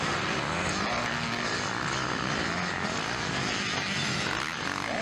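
Several motocross bikes' engines running at high revs as they race around the dirt track, their pitch rising and falling as riders accelerate and shift.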